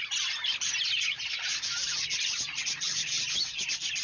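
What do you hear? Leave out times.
A flock of budgerigars chattering without a break, many high chirps, warbles and squawks overlapping.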